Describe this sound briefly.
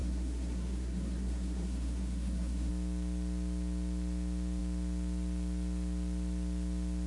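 Steady electrical mains hum with a ladder of overtones and a faint hiss, unchanging throughout; no sound of the rockets themselves.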